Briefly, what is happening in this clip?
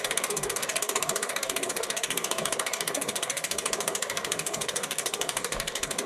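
Bicycle rear hub freewheeling as the wheel spins, its pawls clicking in a fast, even ratchet, with a repeating "ooo wuh, ooo wuh" sound under the clicks that the owner finds odd and cannot explain.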